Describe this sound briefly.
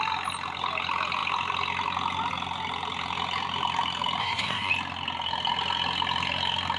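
Minneapolis-Moline U tractor's four-cylinder engine running steadily under load as it pulls a weight-transfer sled.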